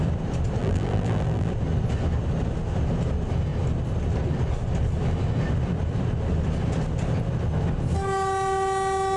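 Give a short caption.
Diesel locomotive DSA273 running along the track, with a steady low rumble and the wheels clicking over the rail.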